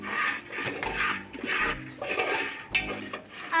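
A spoon stirring and scraping maize kernels in oil around an aluminium pressure cooker, in repeated strokes, with a sharp click about three seconds in.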